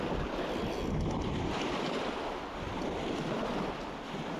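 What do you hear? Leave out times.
Choppy, wind-driven lake water lapping and breaking at the shore, with gusting wind buffeting the microphone.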